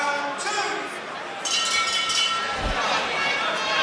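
Boxing ring bell rung about halfway through, a steady metallic ring that fades over a second or two, signalling the start of the round. A voice calls out just before it.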